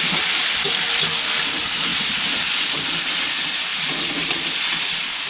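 River prawns frying in a non-stick (Teflon) pan, sizzling with a steady hiss. A spatula stirs them, giving a few light clicks.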